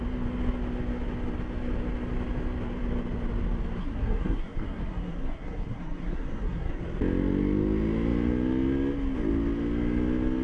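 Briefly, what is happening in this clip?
Motorcycle engine running at road speed with wind rushing past.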